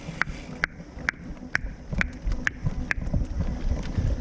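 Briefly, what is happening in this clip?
Mountain bike riding a rough, steep dirt trail, heard on the bike camera's microphone: uneven wind buffeting and knocks from the bike over the ground.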